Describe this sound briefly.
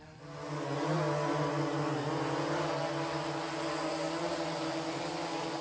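Quadcopter drone's propellers and motors buzzing in flight.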